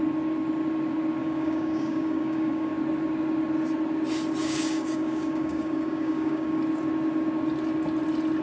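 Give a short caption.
Hot water poured from a steel bowl into a pot of boiled mung dal and stirred in with a ladle, over a steady hum from the induction cooktop.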